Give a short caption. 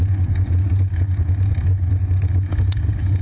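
Steady low rumble of a moving bicycle heard through a seat-mounted action camera in its housing: road vibration and wind on the camera.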